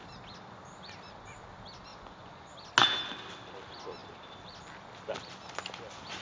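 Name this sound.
disc golf basket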